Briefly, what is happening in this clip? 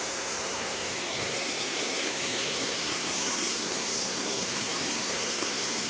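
A waterfall rushing: a steady, loud wash of falling water with no breaks.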